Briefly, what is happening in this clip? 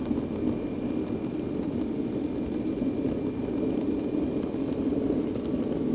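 Model railway diesel multiple unit running along the layout track, heard from on board.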